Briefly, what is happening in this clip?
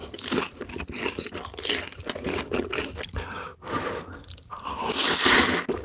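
Close-miked eating: crisp crunching as bites are taken from a crusty fried bun, with chewing and several louder rushes of noise from eating the noodles.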